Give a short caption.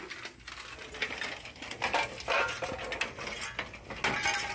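Rusty steel exhaust parts (an old muffler and pipe) being handled on concrete.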